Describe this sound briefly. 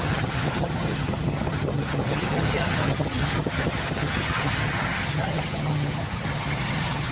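Steady rushing road noise from a car driving on a rain-soaked road: tyres hissing through standing water, with wind noise on the microphone.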